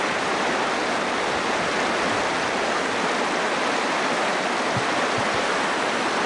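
Steady rushing of water, an even hiss with no change throughout.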